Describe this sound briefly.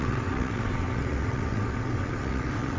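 Massey Ferguson 850 combine harvesting corn: a steady, even drone of the engine and threshing machinery running under load.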